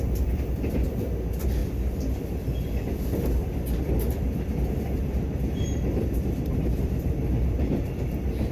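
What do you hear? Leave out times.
Mugunghwa-ho intercity train running along the line: a steady low rumble of wheels on rail with faint, irregular clicks.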